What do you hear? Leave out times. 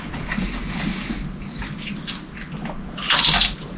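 People eating at a table: quiet chewing and small clicks of cutlery and fingers on china plates.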